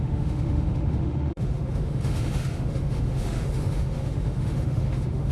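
Semi truck's diesel engine running steadily, with road and tyre noise, heard from inside the cab while driving. The sound drops out for an instant about a second in.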